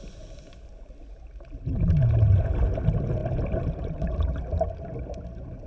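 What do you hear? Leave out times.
Scuba diver breathing through a regulator underwater: a short hiss on each inhale.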